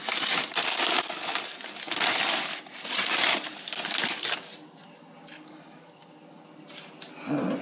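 Plastic bag of tortilla chips crinkling as a hand rummages in it for a chip, in irregular bursts that die away about five seconds in.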